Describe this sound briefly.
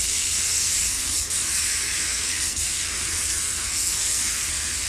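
Hose-fed compressed-air paint spray gun spraying primer onto a helicopter fuselage: a steady high hiss that starts abruptly as the trigger is pulled.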